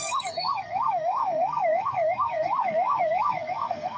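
Ambulance siren in a fast yelp, its pitch sweeping up and down about three times a second over street traffic noise, getting quieter near the end as it passes.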